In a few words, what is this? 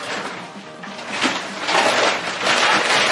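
wrapping paper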